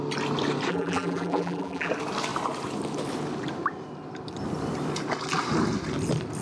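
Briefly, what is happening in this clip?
Water splashing and sloshing at the surface as a hooked salmon thrashes on the line beside the kayak.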